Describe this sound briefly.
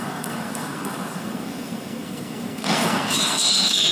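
Table tennis ball clicking a few times on the table and bats.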